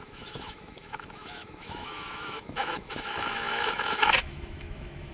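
Makita cordless drill running a twist bit into the cab's painted pillar: a whine with grinding that grows louder, breaks off briefly twice, and cuts off suddenly about three quarters of the way through.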